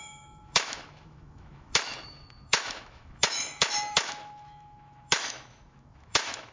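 Eight shots from a Ruger LCP II .22 LR pocket pistol, sharp cracks at an uneven pace of about one a second, with a quicker run of three near the middle. A metallic ring hangs on after some of the shots.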